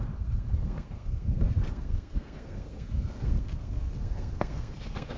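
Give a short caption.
Wind buffeting a helmet-mounted action camera's microphone on a fast mountain-bike descent, mixed with the tyres running over dirt and dry leaves and the full-suspension bike rattling and knocking over bumps and roots.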